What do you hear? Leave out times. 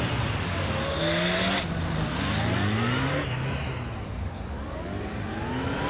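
Police motorcycle engine revving up and falling back again and again as the rider accelerates out of and brakes into the tight corners of a slalom course.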